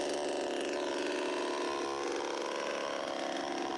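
52cc Chinese Stihl-clone two-stroke chainsaw running steadily at an even pitch, not revved up.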